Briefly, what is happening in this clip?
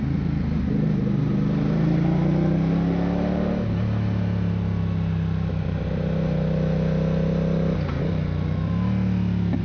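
Yamaha motorcycle engine under way.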